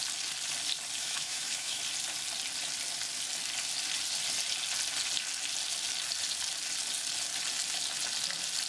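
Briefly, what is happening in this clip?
Breaded pork cutlets (tonkatsu) deep-frying in a pot of hot oil: a steady sizzle.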